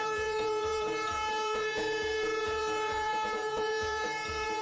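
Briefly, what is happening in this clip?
Handheld compressed-gas air horn held down in one long, loud, steady blast.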